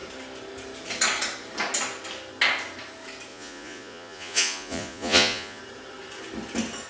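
Steel pieces clinking and clattering on a workbench as they are handled: a handful of sharp metallic knocks and rattles at irregular intervals, the loudest about five seconds in.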